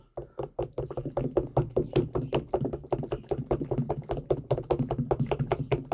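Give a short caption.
A utensil beating thin batter in a glass bowl.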